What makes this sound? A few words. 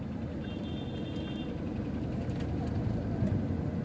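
car horn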